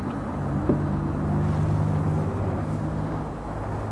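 Car engine running, heard from inside the cabin as a steady low hum.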